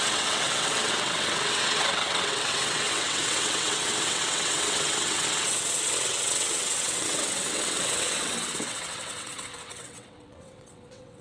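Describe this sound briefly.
Handheld electric whisk running in a stainless steel bowl, whipping egg whites to a foam.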